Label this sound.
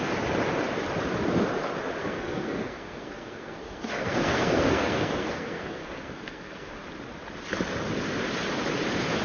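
surf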